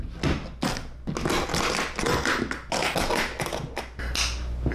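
Hands tapping and clicking on a leather-covered hardshell guitar case in a quick, irregular run of knocks, a few at first and then thick and fast through the middle.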